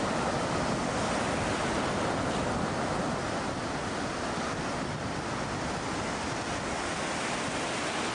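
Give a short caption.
A loud, steady rushing noise with no speech, its hiss swelling and easing slowly.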